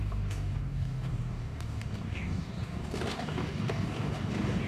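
Water splashing and sloshing in a plastic basin as a freshly caught fish is handled and flaps in it. The splashes and knocks are loudest a little past the middle.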